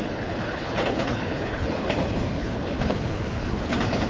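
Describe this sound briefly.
Freight train cars rolling past at speed, steel wheels clicking steadily over the rail joints with a constant rumble underneath.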